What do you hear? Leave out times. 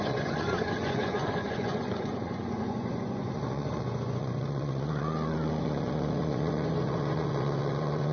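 Dodge Ram pickup truck engine running under load while towing a sled through snow.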